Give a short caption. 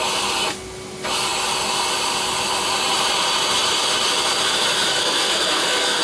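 Air hissing as a vacuum cleaner draws it through a brass ball valve and copper inlet pipe. There are two short bursts as the valve is briefly cracked open.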